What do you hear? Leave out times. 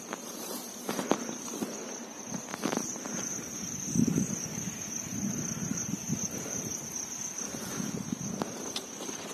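Insects chirring in one steady, high, unbroken tone. A few sharp clicks and footsteps break in now and then.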